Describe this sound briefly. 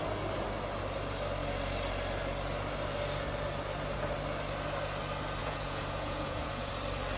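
Heavy diesel engines of an excavator and dump truck running steadily.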